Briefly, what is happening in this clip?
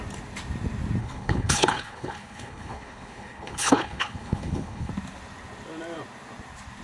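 Hot cast-lead ingots being quenched in a plastic bucket of water, clinking against one another and the bucket as they go in and are handled with tongs.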